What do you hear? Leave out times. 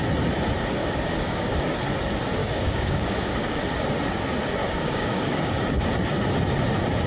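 Mallet steam locomotive 414 and its train running steadily.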